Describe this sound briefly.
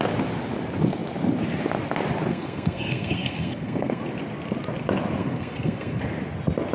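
Diwali fireworks and firecrackers going off across the city: scattered bangs and pops throughout.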